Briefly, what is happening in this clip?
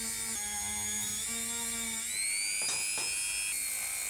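Handheld rotary tool with a small sanding drum whining at high speed against cast aluminium.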